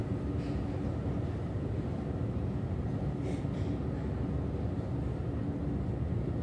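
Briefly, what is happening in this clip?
Long subway escalator running while being ridden down.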